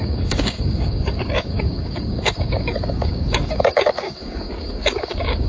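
Parrots making faint, scattered clicks and short chirps, with one louder brief call about three and a half seconds in, over a low steady rumble.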